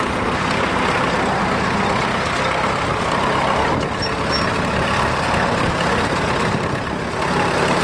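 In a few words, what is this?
tractor engine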